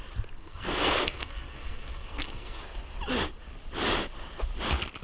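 Seawater splashing and rushing around a waterproof action camera held at the surface while bodyboarding through breaking surf, in short splashy bursts about a second in and again three times between three and five seconds in, over a low rumble of water and wind on the microphone.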